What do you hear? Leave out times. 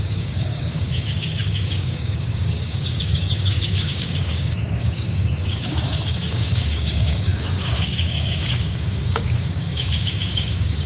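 Insects trilling: a steady, high-pitched, rapidly pulsing chirr that never lets up, over a low steady rumble.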